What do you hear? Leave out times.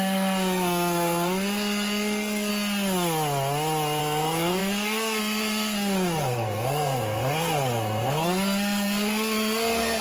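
Husqvarna two-stroke chainsaw running at high revs, cutting into a wood carving. Its engine pitch holds mostly steady under load.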